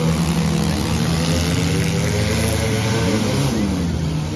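Several four-cylinder demolition derby cars' engines running together in the arena. One engine revs up and back down about three seconds in.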